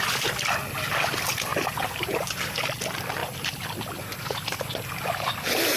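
Steps wading and splashing through shallow muddy water, with a longer, louder splash about five and a half seconds in.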